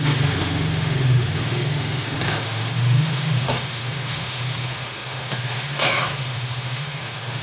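Sliced onions and ginger-garlic paste sizzling steadily in mustard oil in a steel pan, stirred with a slotted metal spatula that knocks and scrapes against the pan a few times.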